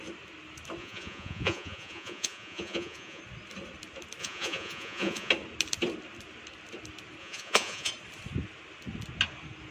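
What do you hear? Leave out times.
Irregular sharp metal clicks and clinks as tongs stir hot charcoal in a barbecue grill and a wire grill basket is handled.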